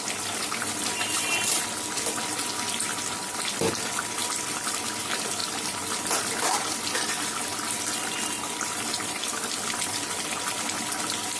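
Goat curry simmering in an open pan: a steady soft bubbling with small crackles and a few sharper pops from the gravy.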